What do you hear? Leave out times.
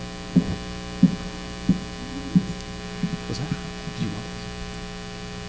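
Steady electrical mains hum through the church sound system.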